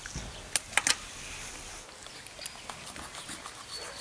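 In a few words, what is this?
liquid pouring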